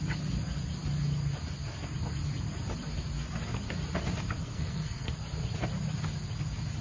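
Hands scraping loose soil and tearing out roots while digging a hole, a string of faint crackles and scrapes over a steady low hum.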